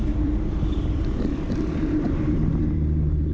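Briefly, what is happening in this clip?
Motorcycle riding along, its engine running under heavy wind rush on the microphone.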